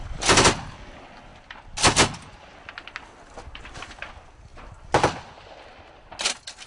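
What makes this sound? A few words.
machine gun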